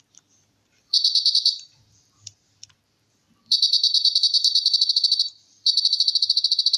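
Piezo buzzer on a homemade infrared remote-control switch board sounding whenever a TV remote button is pressed: three high-pitched bursts, each a rapid stutter of beeps, a short one about a second in, then two longer ones.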